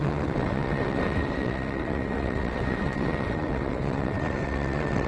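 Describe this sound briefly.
Radio-controlled FPV plane's motor and propeller, heard from the onboard camera with wind rushing past.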